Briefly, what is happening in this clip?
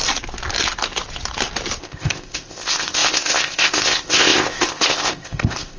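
Foil wrappers of 2018 Panini Unparalleled football card packs being torn open and crinkled by hand, in irregular bursts with short pauses between packs, and a few soft knocks.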